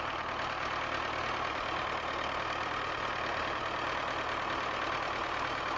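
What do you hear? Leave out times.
1967 Farmall 504's four-cylinder diesel engine idling steadily.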